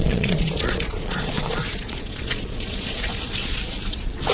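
Water gushing from the open end of a black plastic pipe and splashing onto the ground. A brief, loud voice sounds near the end.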